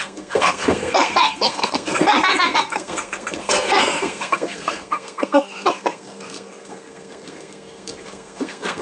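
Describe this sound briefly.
A labradoodle and a basset hound play-fighting: dogs' vocal sounds and scuffling come in irregular bursts.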